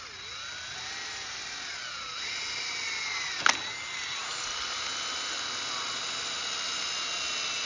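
Cordless drill driving number 8 by 3/4 inch screws to mount a door latch. The motor whine rises and falls as the speed changes, a sharp click sounds about three seconds in, and then the drill runs more steadily.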